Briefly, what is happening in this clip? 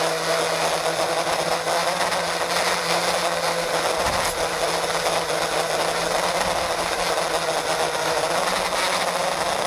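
FPV quadcopter's brushless motors and propellers whining, heard loudly from an action camera mounted on the quad's frame.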